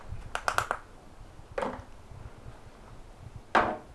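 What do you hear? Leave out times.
A few brief clicks and rustles of gloved hands handling fibreglass-repair supplies in a cardboard box.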